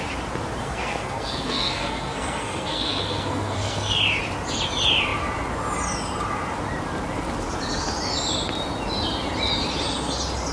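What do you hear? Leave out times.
Small songbirds chirping and singing in short, scattered phrases over a steady outdoor background rush.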